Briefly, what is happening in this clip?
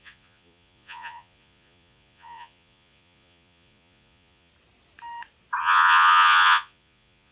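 Keypad tones of a Range Rover mini Chinese mobile phone (model 88888).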